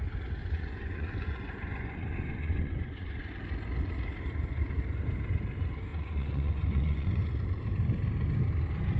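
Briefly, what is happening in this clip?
GE diesel-electric freight locomotive running under power as it approaches, a steady low rumble. Dark exhaust smoke from the lead unit shows the engine working hard.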